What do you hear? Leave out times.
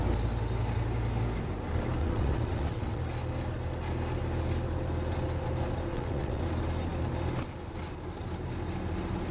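Scania OmniCity double-decker bus heard on board while moving.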